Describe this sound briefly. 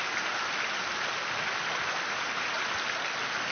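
Rain falling into a muddy puddle.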